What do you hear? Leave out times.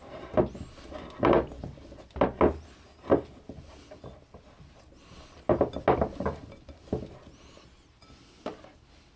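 Glass mixing bowl knocking and clinking on a wooden tabletop as sticky hotteok dough is kneaded in it by hand: a dozen or so irregular knocks, with soft squishing and rubbing between them.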